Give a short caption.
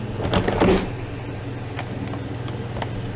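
Sharp knocks and clicks of a phone being handled and repositioned on its mount, close to its own microphone.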